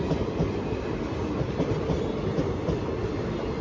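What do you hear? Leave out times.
Indian Railways passenger train passing at speed, its coach wheels clattering rapidly over the rail joints.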